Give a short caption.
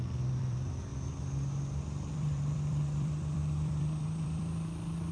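Turbocharged pulling tractor's engine under full load, its pitch climbing steadily with a high turbo whine rising alongside.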